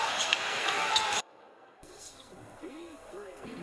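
Televised NBA basketball game: court and crowd noise under play-by-play commentary, cut off abruptly about one and a half seconds in. After a brief near-silence, a quiet low voice.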